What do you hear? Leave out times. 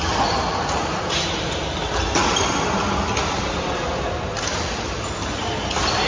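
Busy badminton hall: sharp racket-on-shuttlecock hits from several courts, with a few short shoe squeaks on the court floor, over a steady echoing din of the large hall.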